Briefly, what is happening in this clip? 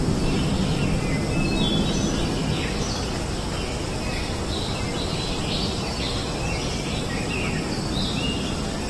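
Forest ambience: many short bird chirps scattered throughout over a steady high insect hum.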